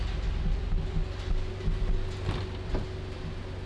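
2013 Scion FR-S's 2.0-litre flat-four idling steadily, with a couple of sharp clicks from the car door being opened near the end.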